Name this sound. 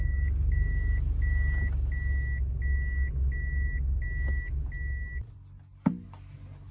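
reversing beeper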